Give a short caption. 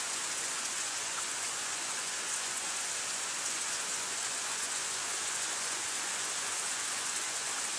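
Heavy rain pouring down on trees and vegetation.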